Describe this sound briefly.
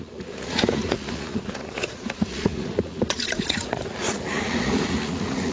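Irregular clicks, knocks and rustling from someone shifting about and handling tackle in an inflatable PVC boat.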